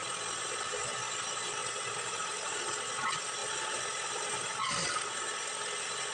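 Juki industrial sewing machine running with a steady mechanical whir, with a short louder sound about three seconds in and a stronger one about four and a half seconds in.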